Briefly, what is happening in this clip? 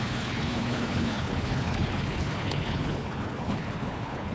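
Road traffic noise: a steady hiss of passing vehicles.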